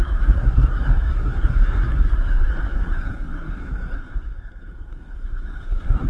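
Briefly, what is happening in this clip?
Boat under way, its Yamaha 115 hp four-stroke outboard running steadily, with heavy wind rumble on the microphone.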